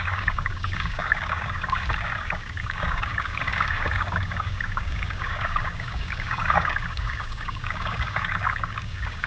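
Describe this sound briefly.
Kayak paddle strokes dipping into the water and dripping, with water trickling and splashing around a plastic kayak hull, over a low steady rumble.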